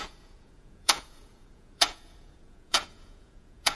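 Clock ticking: five sharp, even ticks about one a second.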